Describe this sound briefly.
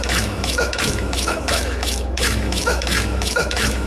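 Rapid, irregular mechanical clicking and ratcheting with short creaks, over a steady low hum: a sound-design bed closing the audio drama.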